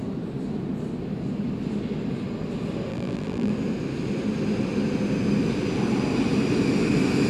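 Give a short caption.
Moscow metro 81-765.3 'Moskva' train arriving at the platform: a rumble of wheels on rails that grows as it comes out of the tunnel, is loudest as the cars pass, and eases off as it slows to a stop.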